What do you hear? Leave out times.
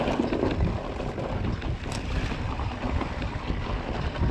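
Wind buffeting the microphone of a camera on an electric mountain bike riding down dirt singletrack, a steady rushing rumble, with scattered knocks and rattles as the bike rolls over the trail.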